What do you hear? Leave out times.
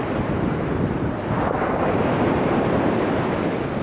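Sea surf.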